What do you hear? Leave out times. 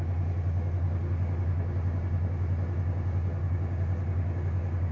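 Kenmore top-load washing machine running with its agitator turning: a steady low motor hum that holds even throughout.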